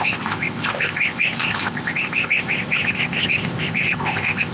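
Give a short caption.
White domestic ducks feeding from a bowl of water, their bills dabbling and sifting in it with quick wet clicking and chattering that comes in dense runs.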